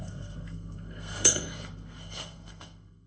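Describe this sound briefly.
A hand tool clinking on metal at the lathe's collet chuck: small faint clicks.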